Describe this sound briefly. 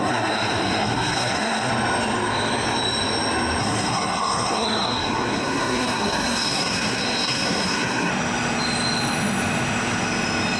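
MBTA Red Line subway trains running through the underground station: a steady rumble of the cars with wheels squealing in shifting high tones as they move slowly on curved track.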